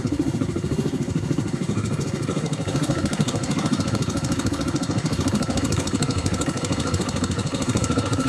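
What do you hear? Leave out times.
Air-cooled ATV engine idling steadily, run before its valve clearances are adjusted.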